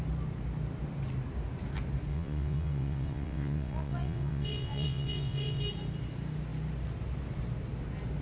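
Steady low rumble of city street traffic, with a vehicle horn sounding once, held for about a second and a half, about four seconds in.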